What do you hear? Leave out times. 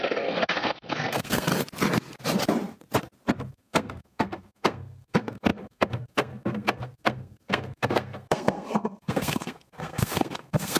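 Packaged goods being handled up close: paperboard boxes and plastic packets unpacked, set down and slid into place in a plastic bin and on shelves. It comes as a dense, irregular run of taps, thunks, scrapes and crinkles.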